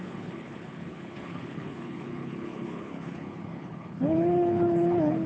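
Steady street traffic noise. About four seconds in, a loud held tone cuts in and lasts about a second.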